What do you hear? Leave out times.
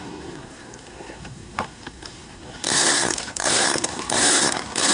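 Catfish rod and baitcasting reel being handled at a kayak's rod holders.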